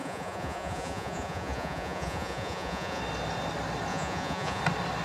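Class 57 diesel locomotive approaching on a charter train, its engine hum growing steadily louder as it nears. One sharp click near the end.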